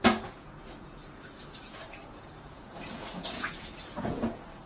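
Kitchen tap water running and splashing as a titanium cutting board is washed in the sink, with one sharp knock just after the start. The water gets louder and busier about three seconds in.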